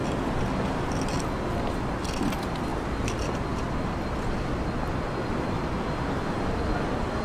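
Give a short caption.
Steady city street ambience: an even rumble of road traffic.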